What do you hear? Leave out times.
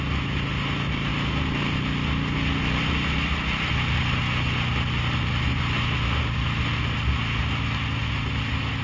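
V-twin cruiser motorcycle engine running at road speed under strong wind rush on the microphone. The engine note steps up and down a few times.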